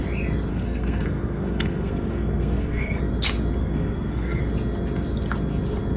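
A person chewing a soft iced cinnamon roll with the mouth closed: faint, wet chewing sounds, with a couple of sharp mouth clicks about three and a half and five and a half seconds in.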